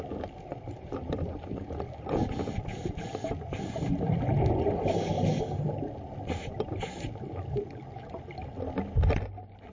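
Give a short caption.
Scuba divers' exhaled regulator bubbles heard underwater.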